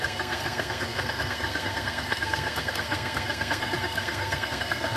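KitchenAid Artisan stand mixer running steadily, its flat beater turning through thick cream-cheese batter in a stainless steel bowl. The motor gives a steady hum with a fast, even pulse.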